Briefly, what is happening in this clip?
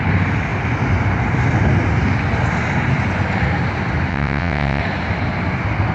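Jet aircraft engine noise at a distance: a steady broad rumble with a hiss.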